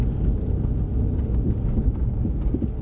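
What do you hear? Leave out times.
Inside a car driving on a snow-covered road: a steady low rumble of engine and tyre noise with a faint steady hum.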